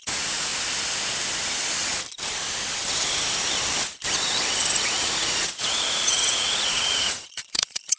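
Band saw cutting through a flat metal bar: a steady, high-pitched cutting noise that breaks off briefly three times and stops about seven and a half seconds in, followed by light scattered clicks and taps.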